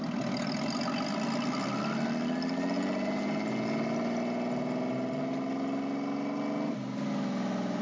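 Nissan RB20DET straight-six with a big turbo, its revs climbing slowly, with the turbo whistling and rising in pitch along with the engine. About six and a half seconds in, the revs drop suddenly and the engine runs on steadily.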